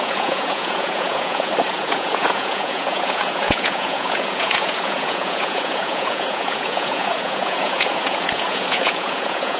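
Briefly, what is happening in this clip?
Steady rushing of a river flowing close by.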